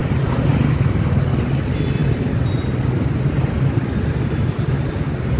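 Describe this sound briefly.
Street traffic made up mostly of motorbikes and scooters, with some cars, passing in a steady rumble of small engines and tyres. A few faint horn toots sound, most clearly late on.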